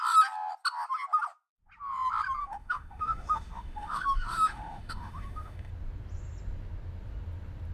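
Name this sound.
bird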